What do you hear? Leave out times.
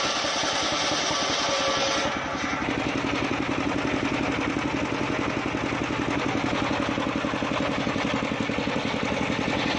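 Homemade engine-driven circular saw running, its large blade ripping lengthwise through a waru (sea hibiscus) log over a steady engine drone.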